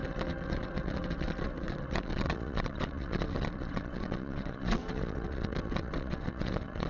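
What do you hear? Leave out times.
Bicycle-mounted camera riding along a path: wind buffeting the microphone as a steady loud rumble, with many small irregular knocks and rattles from the road surface.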